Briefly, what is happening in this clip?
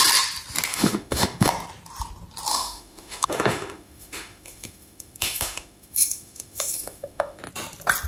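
Small plastic pots and bottles are opened, with lids clicking, and sprinkles and sequins are shaken out of them onto slime in a plastic tray. The result is a string of irregular clicks, rattles and rustles.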